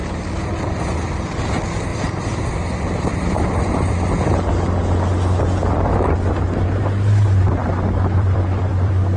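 A small outboard motor on a dinghy running steadily under way, a low hum that grows stronger about three and a half seconds in, with wind buffeting the microphone.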